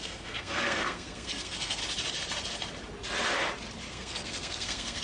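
Slotted litter scoop raking and sifting through clumping cat litter in a plastic litter box: a soft gritty scraping, with two louder sweeps about a second and three seconds in.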